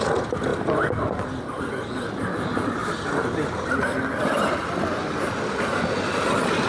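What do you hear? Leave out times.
Radio-controlled scale monster truck driving on a dirt track, heard under a steady hiss with scattered clicks, and people talking in the background.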